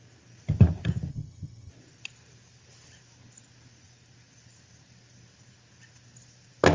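Knocks and thuds from a rifle and gear being handled at a plastic storage box: a cluster of heavy thuds about half a second in, a few faint clicks, and one sharp knock near the end.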